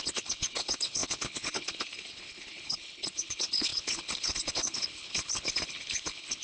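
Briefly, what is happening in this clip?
Sounds of a home workout sped up sixteen times: footfalls and body movement turned into a rapid, high-pitched stream of squeaks and clicks.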